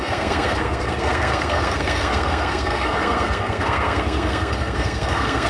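A steady low engine rumble, with faint distant voices now and then.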